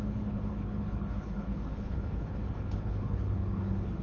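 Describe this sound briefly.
Mercedes-Benz OC500LE bus's six-cylinder turbocharged CNG engine rumbling, heard from inside the passenger cabin while the bus is under way. The engine note eases gradually as the bus slows.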